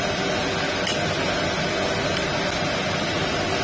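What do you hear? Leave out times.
Steady fan-like hum of room noise.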